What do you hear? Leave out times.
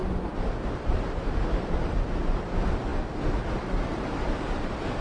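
Ocean surf breaking and washing up over wet sand around the pier pilings, a continuous wash that swells and eases, with wind rumbling on the microphone.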